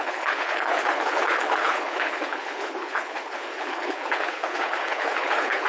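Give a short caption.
Bicycle tyres rolling over a gravel path: a steady, dense crackle of small crunches and clicks.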